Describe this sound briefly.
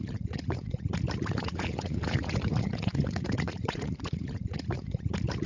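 Fizzing of a dissolving effervescent tablet in water inside a clear plastic toy capsule, with pink foam bubbling up: a dense crackle of tiny pops over a watery hiss.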